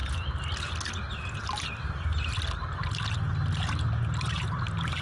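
Water dripping and trickling into a plastic basin as a hand scoops it up and lets it run back over a small animal being bathed, in small irregular splashes.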